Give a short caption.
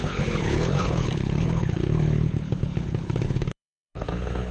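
Trials motorcycle engines revving up and down in short blips as riders pick their way over rock ledges.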